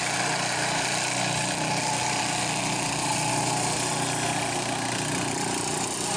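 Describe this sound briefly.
Racing lawn mowers' small engines running hard as they lap a dirt track, their pitch wavering up and down with the throttle.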